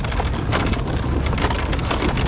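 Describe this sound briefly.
Hard wheels of a large prop panel rolling over a concrete sidewalk: a continuous low rumble with scattered clacks and knocks as they cross the joints, mixed with wind buffeting the microphone.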